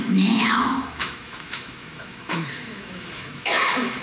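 A woman's voice speaking softly, partly whispered. Then comes a quieter lull with a few faint clicks, and a short, breathy rush of air near the end.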